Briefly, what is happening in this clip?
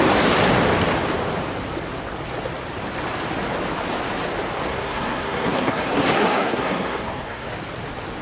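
Ocean waves breaking on a beach.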